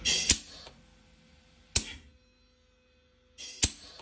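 Three sharp clicks from hands working a Serdi seat and guide machine and its dial indicator: about half a second in, about two seconds in, and near the end. The first comes with a short hiss just before it, and a faint steady hum runs underneath.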